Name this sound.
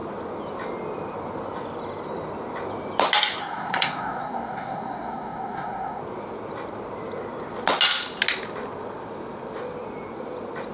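air pistol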